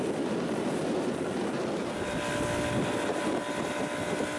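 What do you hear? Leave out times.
Small outboard motor driving an open boat at steady speed, with wind buffeting the microphone now and then.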